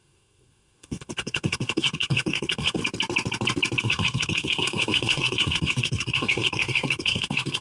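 Warmed-up flame eater (flame licker) engine running on its own at speed, giving a fast, even ticking clatter from its valve and piston. The sound starts abruptly about a second in.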